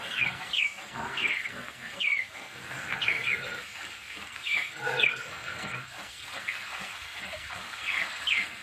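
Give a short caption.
Farmyard bird and livestock calls: many short high chirps repeating throughout, mixed with lower animal calls.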